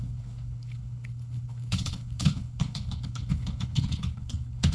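Typing on a computer keyboard: a run of quick key clicks that starts about two seconds in.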